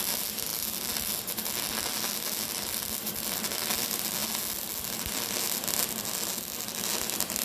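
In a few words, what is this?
welder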